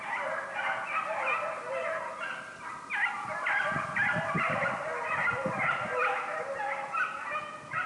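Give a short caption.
A pack of hunting hounds baying in chorus on a rabbit's trail, many overlapping howling barks.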